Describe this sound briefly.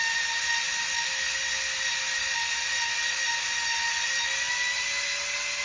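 Small handheld rotary power tool running at high speed as a steady, high-pitched whine, driving an M3 grub screw into a 3D-printed rod mount so that the friction cuts its own thread in the plastic.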